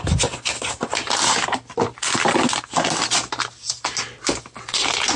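Small cardboard box being torn open by hand, then a plastic bag crinkling as the part inside is handled: irregular crackling and rustling.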